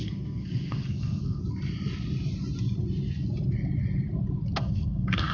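Steady low rumble inside the cabin of a BMW i3 electric car rolling slowly on concrete: tyre and road noise, with a faint click near the end.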